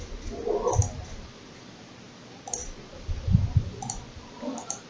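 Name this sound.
computer mouse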